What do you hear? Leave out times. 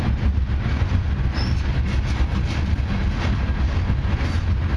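Freight cars of a long mixed freight train rolling past close by, loaded centerbeam lumber flatcars, gondolas and tank cars: a steady rumble of steel wheels on rail with frequent wheel clicks.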